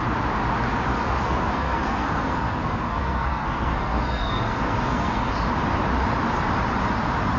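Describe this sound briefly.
Steady loud rumble of a moving train.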